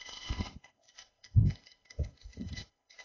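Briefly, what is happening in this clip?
Irregular clicks and taps of computer keyboard typing, in short uneven runs.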